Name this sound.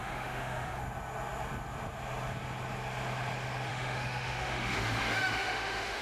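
freight train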